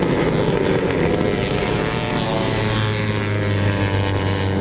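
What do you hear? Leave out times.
Racing motorcycle engines at high revs on the circuit, their pitch rising and falling again and again as the bikes pass and shift, over a steady low drone.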